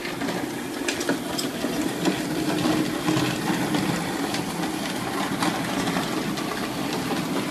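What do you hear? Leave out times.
Model steam locomotive and passenger coaches running on a model railway.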